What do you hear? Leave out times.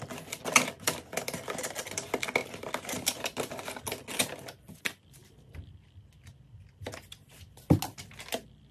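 Orders being packed by hand: packaging rustling and crinkling, with many quick clicks, in several stretches that break off abruptly.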